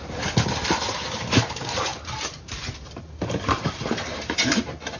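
Hands rummaging in a cardboard box and pulling out wrapped trading-card packs: irregular rustling and crinkling of the pack wrappers and cardboard, with scattered small taps and clicks.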